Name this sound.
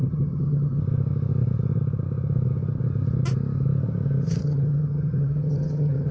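motorcycle engine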